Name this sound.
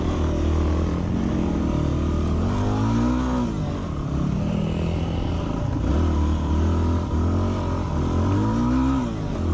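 motorcycle engine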